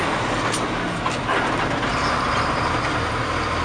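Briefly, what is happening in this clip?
Caterpillar diesel engine of a Sterling 8500 truck running as the truck drives off, heard from inside the cab, with a couple of clicks.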